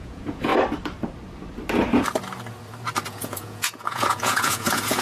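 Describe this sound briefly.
A cardboard box being handled and opened.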